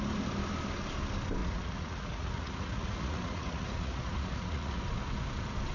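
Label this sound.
engine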